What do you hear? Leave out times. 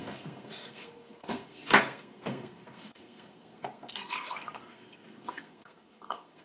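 Scattered clicks, knocks and light clatter of household objects being handled.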